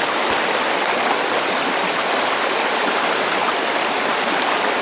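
Steady flow of a small trout stream running through a riffle.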